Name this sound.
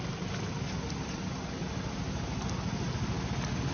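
vehicle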